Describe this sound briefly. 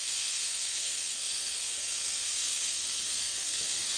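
Compressed air blowing off from a high-pressure air compressor's bleed after a fill to 300 bar.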